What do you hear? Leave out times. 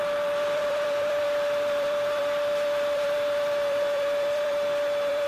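A football TV commentator's single long shout of "gol", held at one high pitch for the whole time, over a stadium crowd cheering a goal.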